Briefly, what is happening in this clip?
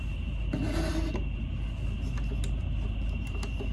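Handling noise of a hand against a wooden lattice bedside lamp.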